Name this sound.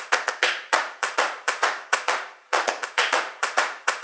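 clapping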